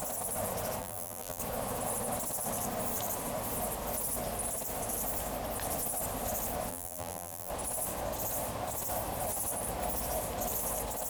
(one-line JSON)
{"title": "Negast forest, Sumpfwald, Rügen - Muteswans fly over", "date": "2021-08-06 03:11:00", "description": "It's the wings, the feathers that make the sound\nzoom f4 and array-board with Pui5024 electret capsules", "latitude": "54.38", "longitude": "13.28", "altitude": "2", "timezone": "Europe/Berlin"}